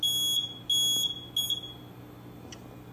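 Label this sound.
fire alarm panel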